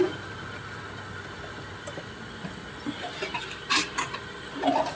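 Pliers and hands working hose clamps in a car's engine bay: a few faint handling clicks over a low steady hum, with one sharp click about four seconds in.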